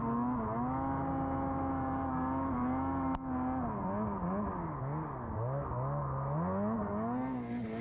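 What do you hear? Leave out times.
Ski-Doo Freeride 850 Turbo snowmobile's two-stroke engine working under load in deep snow.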